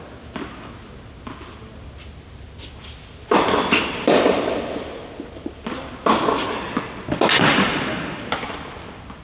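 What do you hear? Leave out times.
A tennis ball struck by rackets and bouncing on an indoor hard court through several rallies: sharp pops in irregular groups, each ringing on in the echoing hall.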